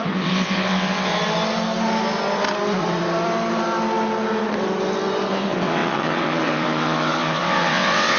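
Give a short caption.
Single-seater formula race cars running flat out past the track.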